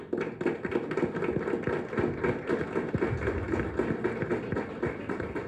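Applause from a small group of people clapping, starting abruptly and continuing as an even patter of many hand claps.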